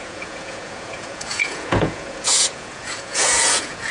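Low-pressure Sigma spray paint can fitted with a German Outline #1 cap, sprayed in two hissing bursts: a short one for a dot, then a longer one of about half a second for a line. A couple of sharp clicks come just before.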